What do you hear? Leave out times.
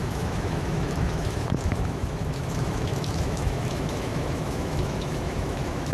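Heavy wind-driven rain in a tropical-storm gust: a steady hiss of rain with many sharp ticks of drops striking close by, and gusting wind rumbling on the microphone.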